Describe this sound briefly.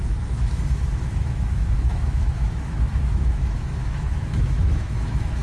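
Car driving at a steady speed, heard from inside the cabin: a continuous low rumble of engine and tyres on a rough, wet road surface.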